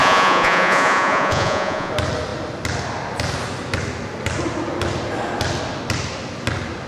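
A steady run of sharp slaps, about two a second, echoing in a gymnasium over crowd chatter; they start about one and a half seconds in.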